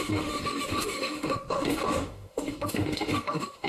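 Wooden spatula stirring cumin seeds and asafoetida in hot oil, scraping and knocking against a pan in irregular strokes.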